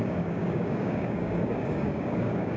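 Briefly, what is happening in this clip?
Steady, loud rumbling noise with no clear pattern, as from a machine or ventilation, running evenly throughout.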